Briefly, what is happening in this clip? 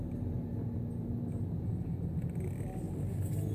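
Car driving, heard from inside the cabin: a steady low engine and road rumble that grows louder as the car picks up speed.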